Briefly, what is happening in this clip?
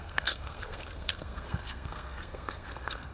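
Close-up eating sounds: chewing and biting food, with scattered sharp clicks and smacks.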